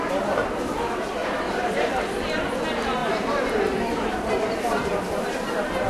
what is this
Traditional Farmers market in middle fall season in small town in meat section